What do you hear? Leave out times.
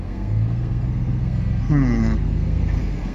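Dodge Ram Rumble Bee pickup's Hemi V8 running steadily at low speed, heard from inside the cab.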